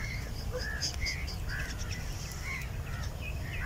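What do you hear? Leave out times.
Birds calling.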